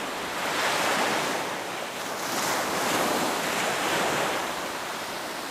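Ocean surf washing on a shore, a soft steady wash of noise that swells gently twice and eases off near the end.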